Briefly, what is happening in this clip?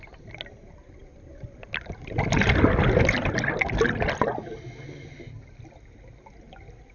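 Scuba diver breathing through a regulator underwater.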